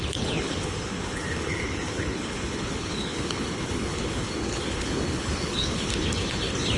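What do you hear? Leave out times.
Birds singing.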